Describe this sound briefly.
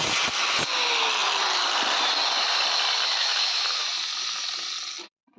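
Angle grinder with a thin abrasive cut-off disc cutting a metal bar held in a vise.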